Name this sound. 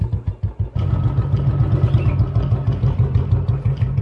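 motorcycle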